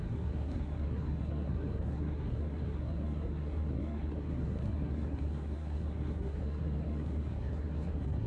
in the Ryanair plane
In the Ryanair Boeing plane traveling from Billund to Vilnius...Sennheiser Ambeo smart headset